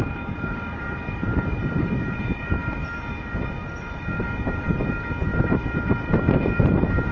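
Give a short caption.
Freight locomotive air horn blowing the grade-crossing signal.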